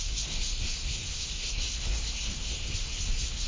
Fugang, Yangmei City, Taoyuan County - Hot noon
In a disused factory, Cicadas., Train traveling through, Distant thunder hit, Sony PCM D50 + Soundman OKM II
Taoyuan County, Taiwan, 14 August 2013